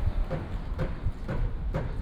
Jiaxing Rd., Zhubei City - construction sound
Construction site construction sound, Traffic sound, sound of the birds